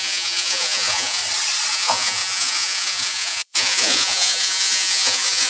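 Masala-coated boiled jackfruit pieces sizzling steadily in a metal kadai, with a metal spatula stirring and scraping through them. The sound drops out for a moment about three and a half seconds in, and the sizzle is louder after it.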